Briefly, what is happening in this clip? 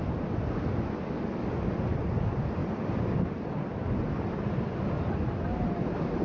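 Whitewater rapids rushing and churning around an inflatable raft, a steady, loud roar of water.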